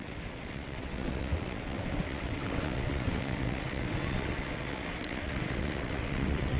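Wind buffeting the microphone of a camera mounted on a moving bicycle: a steady low rush from the air and tyres rolling on asphalt, with a couple of faint clicks.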